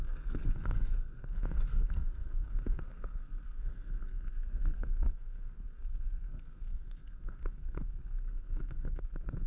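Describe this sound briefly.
Mountain bike riding fast down a hard-packed, very bumpy gravel trail: a constant rumble of tyres on the ground and wind on the camera microphone, with frequent sharp knocks and rattles as the bike hits bumps, even with front suspension.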